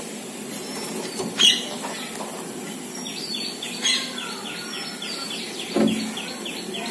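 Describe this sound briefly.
Rose-ringed (Indian ringneck) parakeets calling with short, sharp, shrill calls at irregular intervals.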